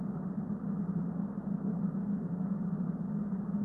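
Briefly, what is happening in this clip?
A steady low rumbling drone, muffled, with no beat and no change in pitch.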